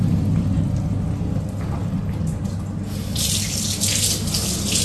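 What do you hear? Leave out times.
A pot of fish soup at a rolling boil on an induction hob, bubbling with a steady low rumble.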